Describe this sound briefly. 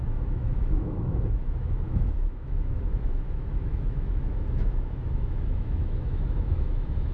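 Car driving: a steady low rumble of road and engine noise that holds even throughout.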